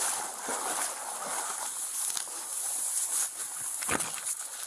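Dense reeds and tall grass rustling and scraping against a body-worn camera as the wearer pushes through, with a few knocks, the strongest about four seconds in.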